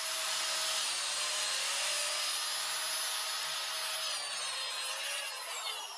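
Mafell KSS 300 portable circular saw (900-watt motor) running and cutting grooves into softwood timber along its guide track, the blade set to a shallow locked depth. The motor whine dips under load a few times, then falls in pitch and eases off near the end.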